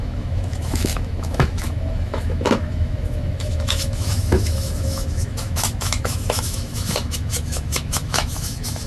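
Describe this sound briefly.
Hands handling stiff coffee-dyed paper: soft rustling and rubbing.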